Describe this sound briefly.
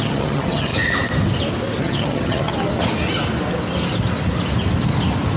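Outdoor ambience of small birds chirping: many short, high chirps scattered throughout over a steady low rumble.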